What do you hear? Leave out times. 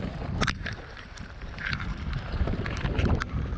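Wind buffeting the microphone, heard as a steady low rumble, with scattered sharp clicks and knocks from fishing gear being handled on an aluminium boat.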